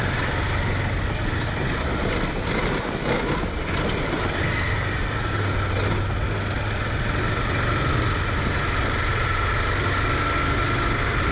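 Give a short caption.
Motorcycle engine running while riding along, with heavy wind and road noise on the microphone.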